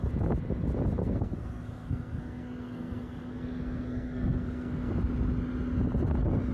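Backhoe loader's diesel engine running, with a steady held tone coming in about a second in as the machine works its hydraulics. Wind buffets the microphone in irregular gusts throughout.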